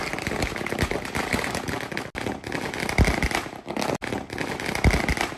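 A string of firecrackers going off in a rapid, continuous crackle of pops, with two heavier bangs about three and a half and five seconds in.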